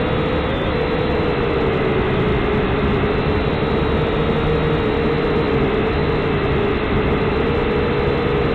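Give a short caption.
Syma X5C quadcopter's small brushed motors and propellers whining steadily, recorded right up close by the drone's own onboard camera.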